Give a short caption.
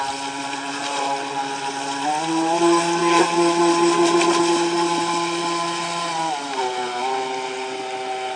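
Radio-controlled model speedboat's motor running at speed.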